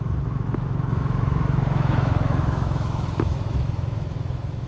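A motor vehicle passing: its engine and road noise swell to a peak about two seconds in and then fade, over a steady low rumble. There are a couple of faint clicks.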